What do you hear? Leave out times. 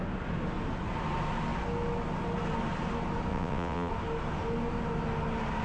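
Heavy diesel machinery running steadily: the CAT 740B articulated haul truck idling while a CAT hydraulic excavator works right alongside, loading dirt into its bed.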